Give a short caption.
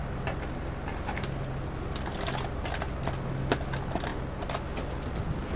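Small items handled on a work table: scattered light clicks and taps.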